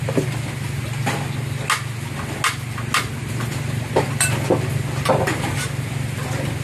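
Metal spoon knocking and clinking against a stainless pan of coconut water on a portable gas stove: a handful of sharp clinks, the loudest about one and a half to three seconds in, over a steady low hum.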